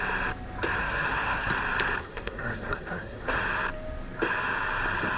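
Audioline 341 CB radio's speaker hissing with receiver static. The hiss cuts out three times, briefly near the start and for about a second in the middle with a few clicks.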